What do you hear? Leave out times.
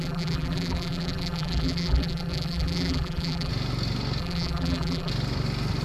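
Small gasoline engine of an antique-style ride car running steadily at an even speed, heard from the driver's seat as the car drives along its track.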